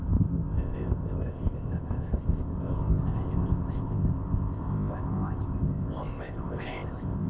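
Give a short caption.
Steady low rumble of road and wind noise inside a moving car, with faint voices over it.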